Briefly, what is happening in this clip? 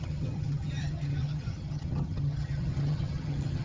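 Car being driven with the windows open: a steady low engine and road rumble heard from inside the cabin, with outside street noise coming in through the open windows.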